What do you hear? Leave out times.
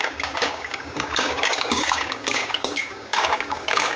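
A metal spoon stirring green mussels in an aluminium wok: shells clattering against each other and against the pan, with the spoon scraping, over a steady hiss.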